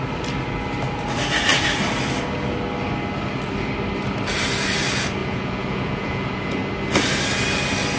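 Cordless electric screwdriver running in three short bursts, each about a second long, driving bolts at a scooter's front fork and brake caliper, over a steady low hum.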